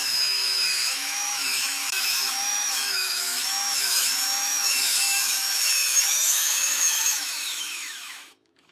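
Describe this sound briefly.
Handheld electric circular saw ripping a long wooden board lengthwise, its motor whine wavering with the load of the cut.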